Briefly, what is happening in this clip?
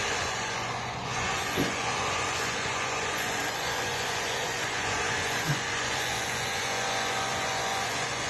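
SDS hammer drill with a chisel bit hammering against a concrete floor to break out carpet tack-strip nails. The motor and hammering run loud and continuous, with a few brief dips.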